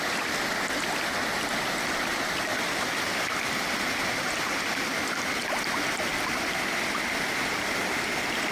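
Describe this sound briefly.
Steady rush of water from a waterfall and its stream.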